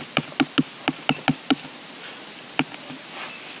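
Stylus tapping on an iPad's glass screen while handwriting a word: a quick, uneven run of sharp little clicks over the first couple of seconds, then a single click about three seconds in.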